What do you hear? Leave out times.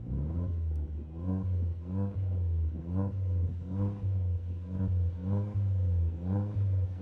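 Vauxhall Corsa VXR Nurburgring's turbocharged four-cylinder engine blipped again and again through a 2.5-inch non-resonated stainless cat-back sports exhaust with sports cat. The pitch rises and falls quickly with each rev.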